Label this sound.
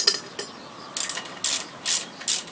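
ratchet wrench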